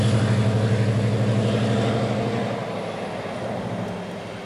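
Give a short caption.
Diesel-electric locomotive approaching and running past at speed.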